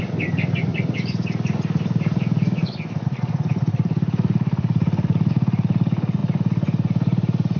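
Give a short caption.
Small motorcycle engine running steadily while riding along, heard from on the bike.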